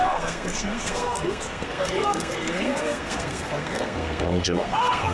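Players' voices calling and shouting across a grass football pitch, heard at a distance, with a few scattered sharp knocks. A louder shout comes about four seconds in.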